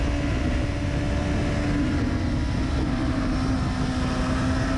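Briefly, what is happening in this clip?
Sports motorcycle's engine and exhaust at speed on track, close to the exhaust can.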